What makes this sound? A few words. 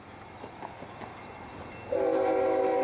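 train horn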